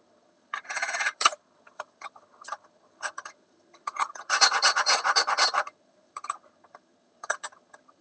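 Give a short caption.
Steel point of a spring divider scribing a line into a metal bracket held in a vise, marking out an arc around its pin.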